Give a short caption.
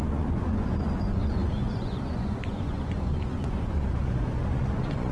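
Low, steady rumble of traffic and car engines.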